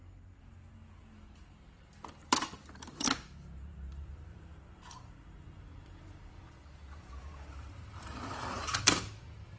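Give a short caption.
Small toy cars clicking and clacking as they are handled, taken from a cardboard box and set down, with rustling and scraping between the knocks. About seven sharp knocks are spread through the clip.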